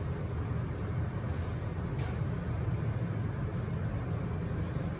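A steady, low roar of commercial kitchen background noise, strongest in the bass, with a couple of faint light taps about one and a half and two seconds in.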